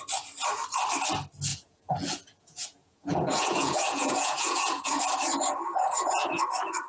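A steel chisel scraping leftover glue off the end of an oar shaft. It comes in short separate strokes at first, then a quick, unbroken run of scrapes from about halfway in until just before the end.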